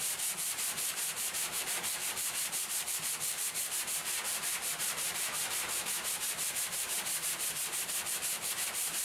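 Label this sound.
sanding block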